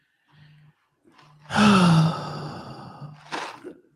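A woman's long sigh into the microphone, breathy with a voiced tone that falls in pitch, about two seconds in. It is followed by a short breath.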